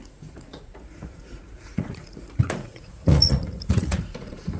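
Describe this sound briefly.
Footsteps on old wide-plank wooden floorboards: irregular knocks and taps.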